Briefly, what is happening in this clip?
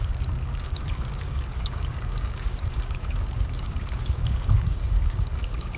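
Running stream flowing steadily.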